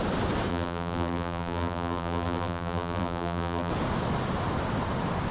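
Steady rushing of water pouring through a dam, an even roar with no breaks.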